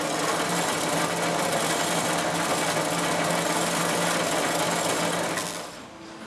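Old screw-making machinery running at speed: a dense, steady mechanical clatter with a low hum. It cuts off sharply shortly before the end.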